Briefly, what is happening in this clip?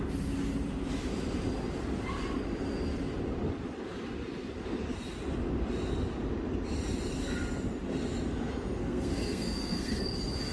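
Freight train cars rolling past with a steady rumble and wheels squealing in thin high tones that come and go.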